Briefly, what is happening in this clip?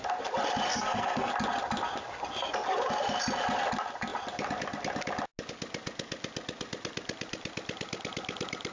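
Small BSA slanted-cylinder stationary engine firing in short bursts that catch and falter several times.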